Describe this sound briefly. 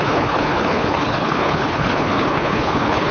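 Steady drone of a foam RC plane's motor and propeller in flight, mixed with wind rushing over a camera mounted on its nose. The pitch holds level, with no change in throttle.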